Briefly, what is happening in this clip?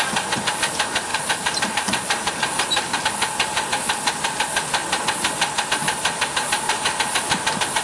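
Ride-on live steam locomotive running, its exhaust chuffing in a steady, even beat over a constant hiss of steam.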